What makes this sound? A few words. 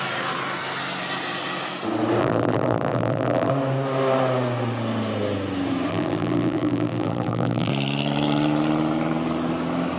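rally car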